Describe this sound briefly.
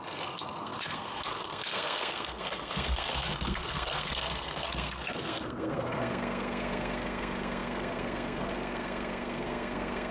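Film projector mechanism.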